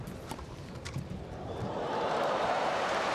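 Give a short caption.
Tennis rally on an indoor court.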